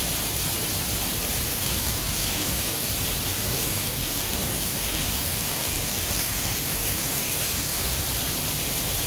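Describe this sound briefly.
A waterfall pouring steadily down a rock face: an even, unbroken rush of water, bright and hissy.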